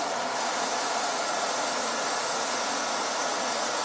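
Steady hiss of a NogaCool compressed-air mist coolant system spraying at the cutter, over the even hum of the milling machine's spindle turning the end mill.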